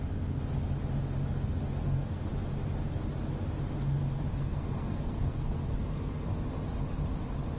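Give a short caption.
Steady road noise inside a car cruising at highway speed: a low, continuous rush of tyres, wind and engine hum.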